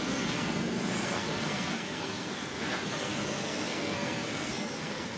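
Steady outdoor background noise with a low rumble throughout, of the kind made by distant road traffic; no distinct monkey calls stand out.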